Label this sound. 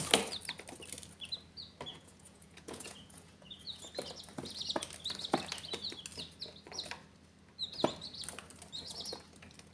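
chick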